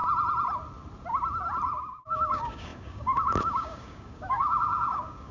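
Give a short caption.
Common loon tremolo calls.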